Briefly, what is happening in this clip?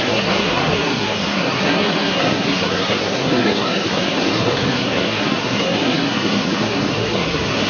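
Airbus A320's two IAE V2527-A5 turbofan engines running at low taxi power, a steady jet rush with faint tones.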